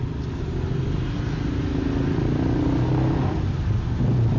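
A motor vehicle engine running, growing louder, with its pitch rising and falling briefly around the middle.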